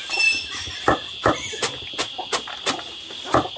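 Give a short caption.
Cleaver chopping leafy greens on a wooden board.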